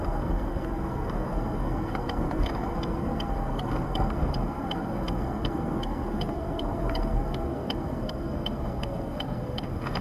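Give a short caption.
Car engine and road noise heard inside the cabin.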